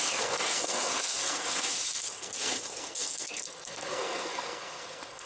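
Footsteps, about one every half-second, as a person walks up to a fishing-rod tripod. They stop about three seconds in and give way to a few light clicks and a short faint chirp.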